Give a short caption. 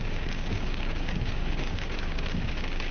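Heavy rain beating steadily on a car's roof and windows, heard from inside the car.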